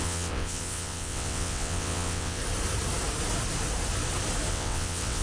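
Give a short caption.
Compressed air hissing from a shop air gun in triggered bursts.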